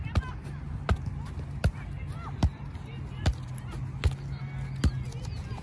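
Soccer ball on a Star Kick solo trainer's elastic tether being kicked over and over as the cord springs it back to the foot: seven sharp thumps, evenly spaced about every 0.8 seconds.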